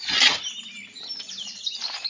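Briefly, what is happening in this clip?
Wild birds chirping and singing throughout, over repeated short scraping crunches of a shovel and rake working loose woodchip mulch; the crunches are the loudest sounds.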